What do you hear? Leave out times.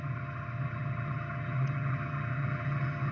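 Onboard sound of a 2008 Yamaha R6's 600 cc inline-four at a race start: idling steadily.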